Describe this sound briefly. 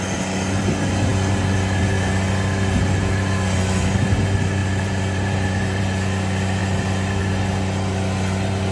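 Bobcat tracked skid steer's engine running steadily under load as its bucket digs in under a tree to lift it out with the root ball.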